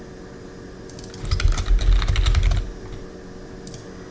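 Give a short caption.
Typing on a computer keyboard: a few scattered keystrokes.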